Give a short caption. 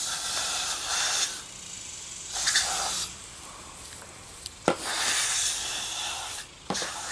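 Canned compressed air hissing in several short bursts, blowing water out of the motorcycle's crevices to dry it, with a couple of sharp clicks in between.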